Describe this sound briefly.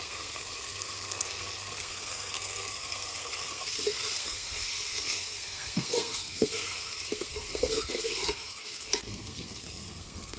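Food frying and sizzling in a hot pot while it is stirred, with a utensil knocking and scraping against the pot in spells.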